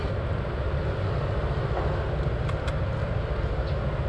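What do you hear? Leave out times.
Urban street background noise.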